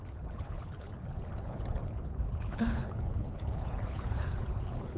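Shallow saltwater sloshing and lapping right at the microphone, which is held just above the surface by someone wet-wading, with low wind rumble underneath.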